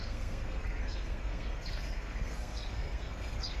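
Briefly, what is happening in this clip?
Gulls calling over the river.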